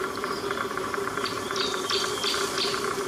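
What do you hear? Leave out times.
Steady insect trilling, a dense fast pulsing.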